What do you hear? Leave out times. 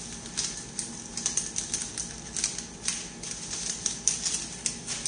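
Shredded cabbage crackling and sizzling in a hot pan on a gas burner.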